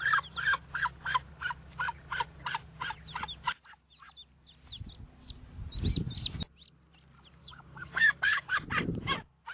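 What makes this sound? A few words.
duck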